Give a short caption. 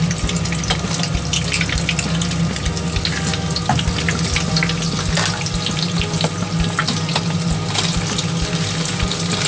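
Egg frying in hot oil in a nonstick pan: a steady sizzle with scattered crackles and pops, starting abruptly as the egg goes into the pan.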